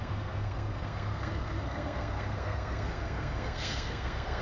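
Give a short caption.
Scania truck engine running steadily as the tractor unit drives past, a low engine note.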